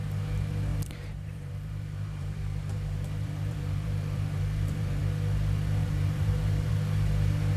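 A steady low hum with several constant low pitches in it, briefly louder just before the end, with a few faint clicks over it.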